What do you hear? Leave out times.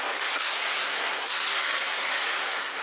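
Ice hockey game on the rink: a steady scraping hiss of skates on ice, broken by scattered sharp clacks of sticks and puck.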